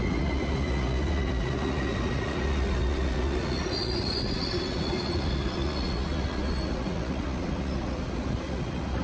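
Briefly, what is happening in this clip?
CAF-built metro train running into the station and slowing to a stop, its wheels rumbling on the rails.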